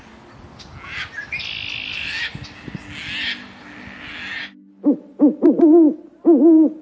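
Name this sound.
owl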